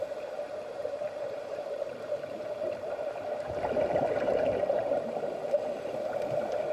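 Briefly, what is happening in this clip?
Underwater sound of scuba divers breathing through their regulators.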